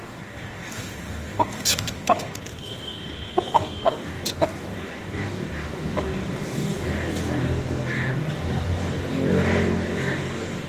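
Aseel chickens clucking, building in the second half into a long, low-pitched run of clucks. A few short, sharp clicks fall in the first half.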